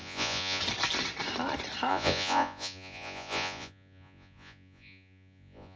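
A knife sawing through the crisp, golden-brown crust of a sheet of focaccia, with the parchment paper under it crinkling. The crackling cutting noise lasts about four seconds and then stops, leaving only a few faint ticks.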